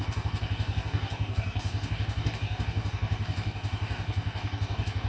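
SYM Bonus X underbone motorcycle's single-cylinder four-stroke engine idling steadily, an even rapid beat of about a dozen pulses a second.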